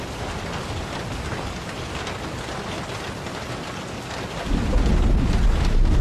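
Steady rain, with a low rumble of thunder rolling in about four and a half seconds in.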